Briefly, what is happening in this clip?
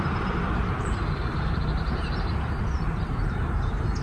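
Outdoor ambience: a steady low rumble with small birds chirping throughout.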